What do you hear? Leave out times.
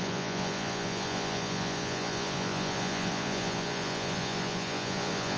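MIDAS 300 dry copper separation table running steadily: an even mechanical hum with a loud rushing noise over it, as its vibrating deck carries granulated copper wire across and off the edge.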